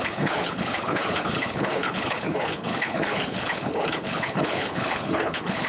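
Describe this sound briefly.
Vintage stationary gas engines running, with a fast, regular clatter of firing and valve-gear beats.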